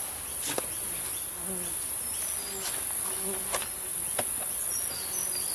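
Australian stingless native bees (sugarbag bees) buzzing around an opened hive, a few flying close past, over a steady high drone of insects. A few light clicks of the hive boxes being handled.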